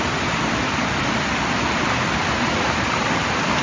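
Steady rushing of a small waterfall and rocky stream: an even, unbroken hiss of falling water.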